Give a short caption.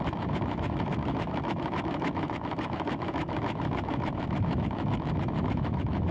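Wind buffeting the microphone of a camera hanging under a climbing weather balloon: a steady, rumbling rush.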